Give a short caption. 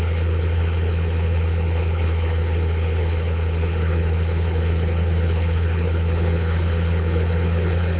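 Komatsu crawler bulldozer's diesel engine running hard as the dozer pushes a load of earth and rock, a steady low drone whose pitch shifts a few times as the load changes.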